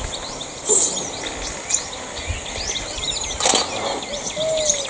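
Birds calling: many short high chirps throughout, with a low whistled note about four and a half seconds in that comes again at the end. A few sharp clicks, the loudest about three and a half seconds in.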